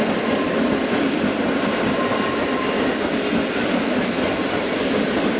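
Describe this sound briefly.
PKP Intercity passenger train hauled by an EP07 electric locomotive rolling past, its coaches' wheels clattering over the rail joints in a steady loud rush.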